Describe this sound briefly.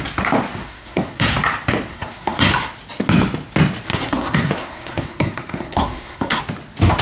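Border collies' claws clicking and scrabbling on a tiled floor as they chase and nose soccer balls, with irregular knocks of the ball.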